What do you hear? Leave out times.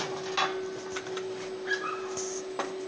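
Steel tube and weld being cleaned with a chipping hammer and wire brush.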